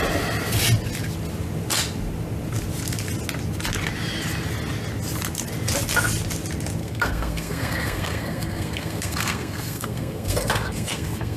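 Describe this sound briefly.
Mostly near silence with faint scattered clicks and rustles.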